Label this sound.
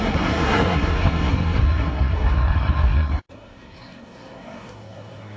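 aircraft engine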